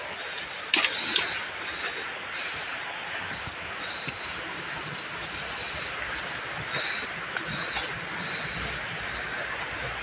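Footsteps on a dry, leaf-strewn forest path, with a sharp knock about a second in and lighter ticks later, over a steady hiss of background noise.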